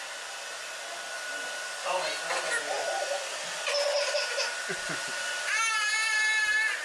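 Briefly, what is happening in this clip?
A toddler giggling and squealing.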